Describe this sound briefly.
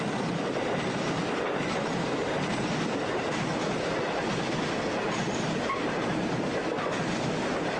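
Loaded grain hopper wagons of a long freight train rolling steadily along the track, a continuous rumble of steel wheels on rail with an occasional wheel click.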